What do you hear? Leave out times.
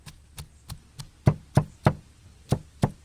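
A large knife chopping zucchini into minced meat on a wooden cutting board.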